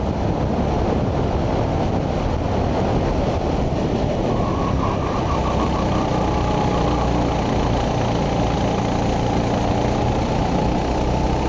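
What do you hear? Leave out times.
Racing kart engine at full race speed, heard onboard, its pitch rising and falling as the kart goes through the corners.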